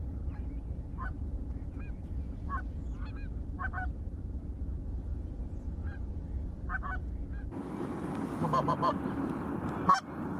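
Canada geese honking in short, scattered calls over a low, steady rumble. About two-thirds of the way through, the honking comes louder and in quicker succession, and near the end there is a single sharp bang.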